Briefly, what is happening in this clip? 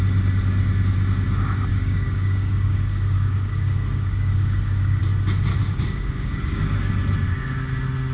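Enduro motorcycle engine idling steadily.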